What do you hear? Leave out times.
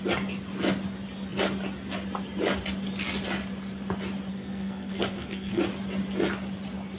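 A person eating rice by hand: close chewing and wet mouth clicks, with fingers working the rice on a steel plate. A steady low hum runs underneath.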